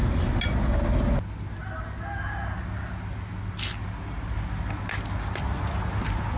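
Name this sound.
frying garlic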